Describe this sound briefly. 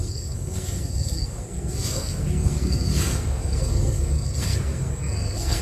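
Insects calling.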